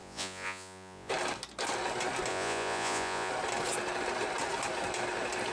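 KitchenAid stand mixer's motor switching on about a second in, stopping for a moment, then running steadily as the beater works through thick cookie dough.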